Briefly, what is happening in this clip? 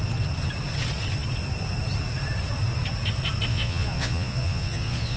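Dry leaf litter crackling and rustling in short bunches as a long-tailed macaque walks and picks through it, over a steady high whine.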